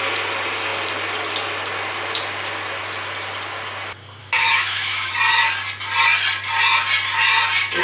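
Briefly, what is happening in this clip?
Jaggery syrup poured into hot ghee, sizzling in a wide uruli pan.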